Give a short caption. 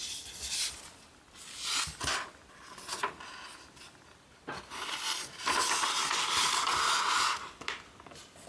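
Sheets of paper being handled and folded on a table: irregular rustling and rubbing in bursts.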